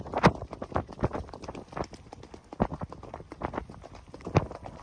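Pony galloping on a dirt forest track, its hoofbeats heard from the saddle as irregular thuds, about two or three a second.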